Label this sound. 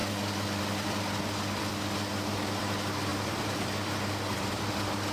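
train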